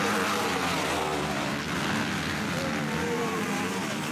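Several motocross bikes racing along the dirt track, their engines revving up and down through the gears as they ride past, with overlapping engine notes.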